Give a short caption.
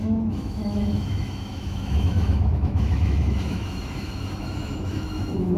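Croydon tram running along the track, heard from inside the car.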